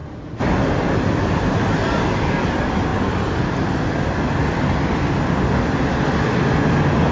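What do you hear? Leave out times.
Road traffic at a town intersection.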